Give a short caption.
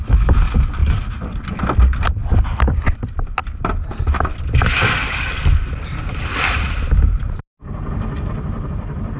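Loud, irregular knocking and clatter with two short bursts of hiss. After a cut, a boat's engine runs with a steady low hum.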